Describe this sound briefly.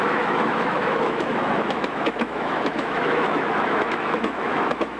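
Ride-on miniature train running along its track, heard from a passenger car: steady wheel-on-rail rumble.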